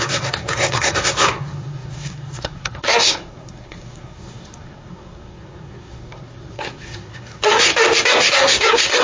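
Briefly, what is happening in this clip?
Hand file rasping at the corners of a cut-out in a plastic panel in quick back-and-forth strokes.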